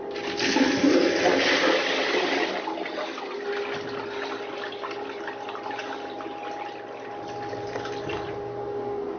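Homemade miniature wall-hung toilet flushing: water rushes into the bowl about half a second in, then swirls and drains, with a steady tone under the draining from about three and a half seconds in. The flush is weak, which the builder puts down to the wall-hung design not making much suction.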